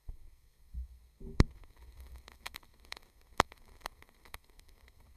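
Low electrical hum under scattered crackles and sharp pops, an old-footage noise effect. The sound drops out briefly at the start, then the hum comes back, with the loudest pop about one and a half seconds in and another near the middle.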